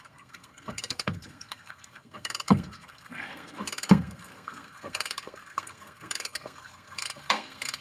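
A ratchet clicking in short runs while a 36 mm socket works the oil filter cap loose, with two louder knocks about three and four seconds in.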